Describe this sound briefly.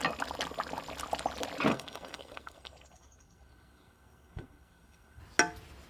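Thick chickpea curry simmering in a stainless steel pan, bubbling with dense crackly pops as it is stirred with a wooden spatula.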